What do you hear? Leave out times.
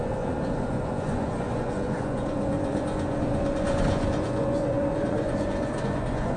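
Trolleybus running along a city street, heard from inside the cabin: a steady rumble of road and cabin noise with a faint whine that slowly rises and falls in pitch.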